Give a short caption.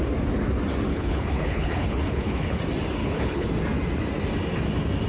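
R160 subway car running on the rails: a steady low rumble of wheels and running gear, with a few faint, brief high squeals from the wheels.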